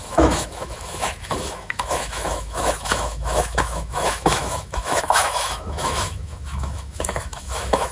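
Hands kneading and rolling dough on a floured metal tray: an irregular run of soft pats, rubs and light taps, with a sharper knock about half a second in and another near the end.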